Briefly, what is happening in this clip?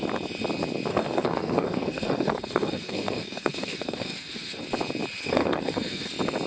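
A radio-controlled model helicopter flying overhead: a steady high whine from its motor and rotor over a rushing noise.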